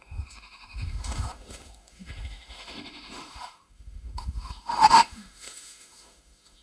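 Goats bleating several times in wavering calls, the loudest about four and a half seconds in.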